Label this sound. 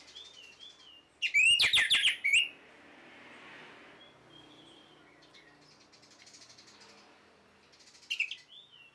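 thrush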